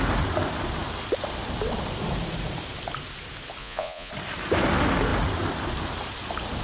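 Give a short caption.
Steady rain with rumbling thunder and scattered drop plinks.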